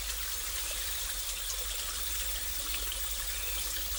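Steady rushing background noise with a low rumble underneath and a faint high hiss, unchanging throughout.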